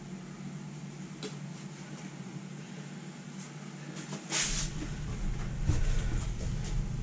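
A steady low hum, then a knock about four and a half seconds in as a plastic bucket of self-leveling underlayment is lifted and tipped, followed by a louder low rumble as the slurry pours out onto the floor.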